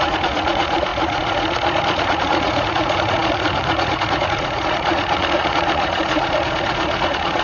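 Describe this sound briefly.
Small boat's outboard motor idling steadily with a fast, even mechanical chatter.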